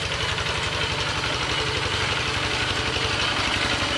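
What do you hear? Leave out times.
Single-cylinder diesel engine of a two-wheel hand tractor running steadily with a fast chugging pulse while it plows a flooded rice paddy.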